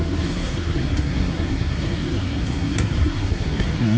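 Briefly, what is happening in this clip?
Scattered single clicks of computer keyboard keys as a command is typed and entered, over a steady low hum.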